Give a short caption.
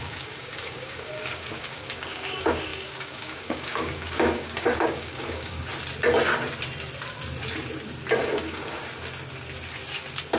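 A steel spatula stirring and scraping in a kadhai.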